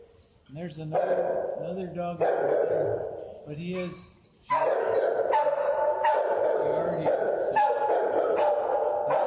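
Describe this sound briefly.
Many dogs barking at once in shelter kennels, a continuous loud din of overlapping barks.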